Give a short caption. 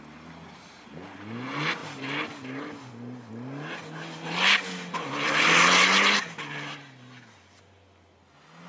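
Toyota Celica GT4 ST205's turbocharged four-cylinder engine revving hard and falling off again and again as the car is drifted.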